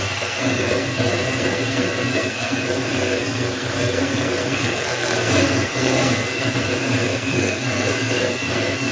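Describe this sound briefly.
Electric hand mixer running steadily with a high whine, its beaters whipping butter and cream in a bowl.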